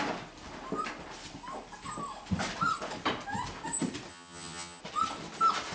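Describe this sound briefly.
Five-week-old golden retriever puppies whimpering, with many short high-pitched squeaks and whines scattered throughout, and brief knocks and scuffles as they play.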